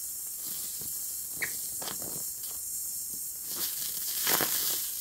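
Welding torch hissing faintly and steadily while a filler rod is fed into the weld on a steel car body panel, with scattered small pops and crackles from the puddle, busiest about four seconds in.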